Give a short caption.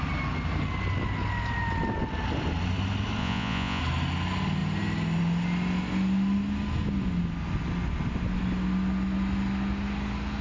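Emergency vehicle sirens on a fire engine and an ambulance wailing as they pull away, several overlapping tones sweeping up and down in pitch.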